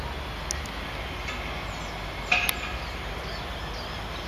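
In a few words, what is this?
traffic ambience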